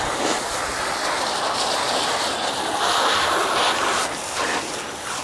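Water from a garden hose spray nozzle hitting a motorcycle: a steady hiss of spray and splashing, louder about two and a half seconds in.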